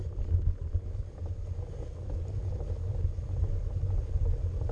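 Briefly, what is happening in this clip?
Mountain bike riding on a snowy trail heard on a GoPro: a steady low rumble from the ride.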